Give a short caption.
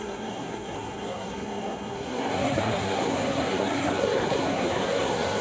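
A portable band sawmill running: its engine hums steadily while the band blade cuts along a log.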